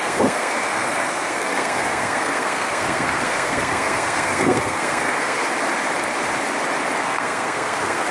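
Steady rush of wind and distant surf from a rough sea, with brief gusts buffeting the microphone three times: about half a second in, near the middle and near the end.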